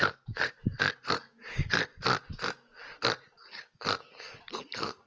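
A pig's short grunts in quick succession, about three a second, a little softer around the middle.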